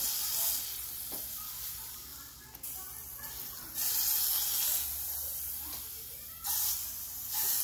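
Butter sizzling as it melts in a hot nonstick frying pan, the sizzle swelling and fading every second or two.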